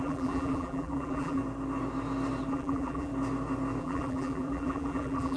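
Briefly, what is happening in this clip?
A steady machine hum with one strong, unchanging low tone, like a fan or appliance motor running.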